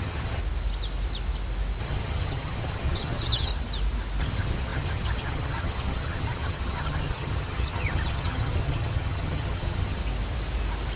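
Bushveld ambience: insects trilling steadily and high, with short falling bird chirps now and then, clustered about three seconds in, over a steady low rumble.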